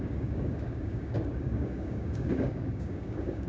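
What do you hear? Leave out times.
Siemens Nexas electric multiple unit running along the line, heard from inside the carriage: a steady low running noise of wheels on rail, with irregular clicks and knocks.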